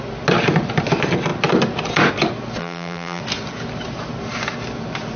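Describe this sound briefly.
Plastic clicks and knocks as an ink cartridge is slid into a Brother MFC-J1010DW printer's cartridge bay.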